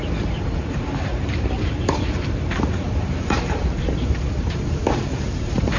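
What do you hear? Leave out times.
Tennis rally on a clay court.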